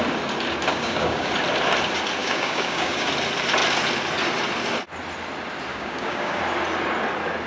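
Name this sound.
building demolition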